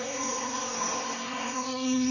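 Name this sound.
sander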